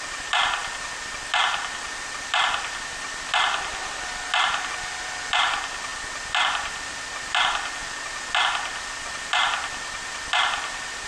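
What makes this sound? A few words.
clock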